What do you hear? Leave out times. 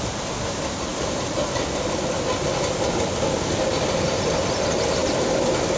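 Shay geared steam locomotive working along the track.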